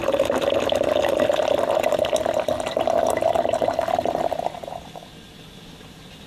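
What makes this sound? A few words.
pouring liquid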